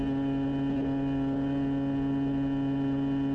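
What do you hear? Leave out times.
Honda 50 cc two-stroke single-cylinder motorcycle engine running.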